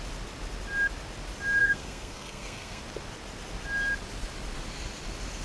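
Short, high beeps, all at the same steady pitch, four of them at uneven gaps, the second a little longer than the others, over a faint low rumble.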